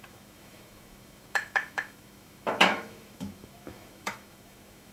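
A handful of light clicks and clinks of a spoon and small glass dishes against a glass mixing bowl as ingredients are added. The loudest is a glassy clink about three seconds in with a short ring; the rest are quieter taps.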